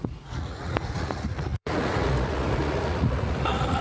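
Heavy rain beating on a car's roof and windshield, heard from inside the cabin, with a few sharp drop impacts in the first part. After a short break the rain noise comes back louder and denser.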